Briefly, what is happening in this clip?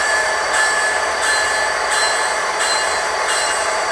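Model train running: a steady high whine with a regular clicking that swells and fades in a rhythm, as of wheels rolling over track joints.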